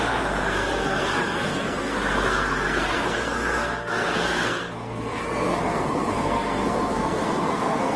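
Flame King long-wand propane torch burning with a loud, steady hiss as its flame is played over wood to char it. The sound dips briefly about four and a half seconds in, then runs steady again.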